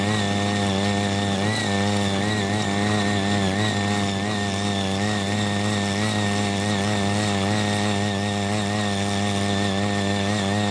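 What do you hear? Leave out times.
Small engine of a CY80 mini rotary tiller running at high speed as its eight tines dig through hard, never-tilled soil.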